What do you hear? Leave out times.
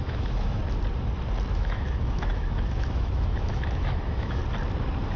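Steady wind buffeting the microphone of a camera moving at speed down a road, with low rumble underneath and a few light knocks.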